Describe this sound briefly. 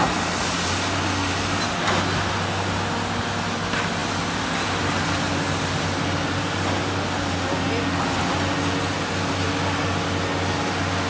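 Diesel engines of a Volvo excavator and a Caterpillar compact excavator running steadily under working load as they dig.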